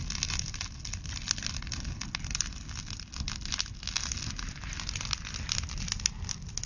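Bonfire of cut olive branches crackling, with many small irregular pops over a steady low rumble.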